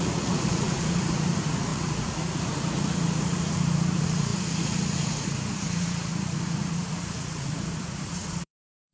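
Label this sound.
ambient noise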